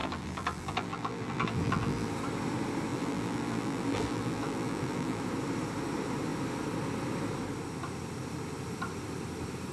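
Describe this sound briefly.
Caterpillar forestry excavator's diesel engine running steadily.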